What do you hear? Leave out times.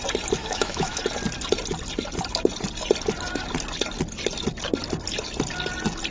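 Engine oil contaminated with water draining from the Kubota V3600 diesel's oil-pan drain hole and splashing steadily into a pail.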